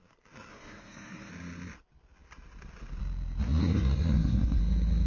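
Designed monster roar for a T. rex–Godzilla hybrid kaiju, layered from big-cat, dinosaur and monster calls. A pitched growl runs for about two seconds, then after a short break a loud, deep roar swells, its pitch rising and falling, and cuts off sharply at the end.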